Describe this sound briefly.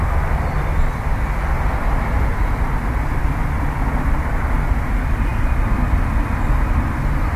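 Steady low outdoor rumble.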